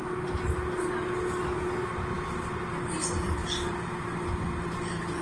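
Tram running at steady speed, heard from inside the car: a steady electric hum over a continuous rolling rumble from the wheels on the rails, with occasional low thumps.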